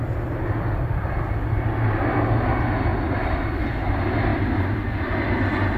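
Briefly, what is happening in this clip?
Jet engines of the Boeing 747 Shuttle Carrier Aircraft, with the space shuttle mounted on its back, passing overhead at low altitude.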